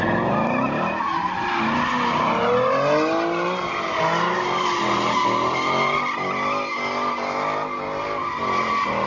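A car doing donuts: the engine revs rise and fall as the rear tires spin and skid on the pavement. From about halfway through, a steady high tire squeal takes over.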